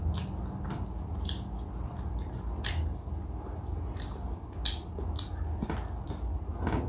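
Fingers mixing and squeezing rice with runny dal on a steel plate: irregular wet squelches and sticky clicks, with chewing mouth sounds, over a steady low hum.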